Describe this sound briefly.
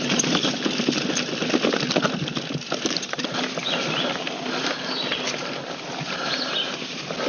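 YT Jeffsy full-suspension mountain bike rolling fast over a dirt and leaf-covered trail: steady tyre and trail noise with constant clatter and rattle from the bike over bumps.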